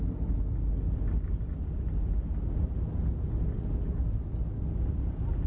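Cabin noise of an Airbus A320 airliner on its landing roll-out: a loud, steady low rumble of the engines and wheels on the runway, with the ground spoilers raised to slow the jet.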